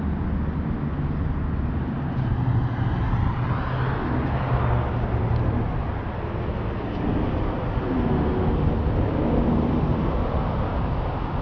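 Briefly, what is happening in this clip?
Steady outdoor road-traffic noise.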